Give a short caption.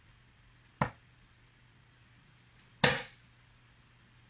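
Three steel-tip darts (Royal Darts Queen, 21 g) thrown one after another into a bristle dartboard.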